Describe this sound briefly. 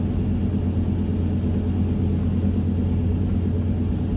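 Car cruising along a highway, heard from inside the cabin: a steady low rumble of engine and road noise.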